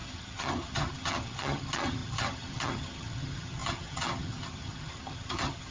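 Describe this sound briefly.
Cleaver chopping garlic cloves on a plastic cutting board.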